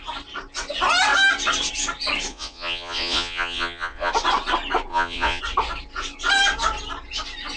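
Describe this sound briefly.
Polish chickens, a rooster and two hens, clucking and calling.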